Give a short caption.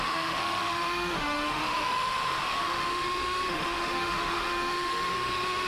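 Yamaha R1 inline-four sport-bike engine at racing revs, recorded on the bike itself.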